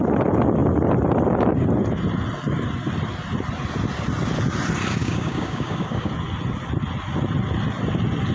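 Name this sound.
wind noise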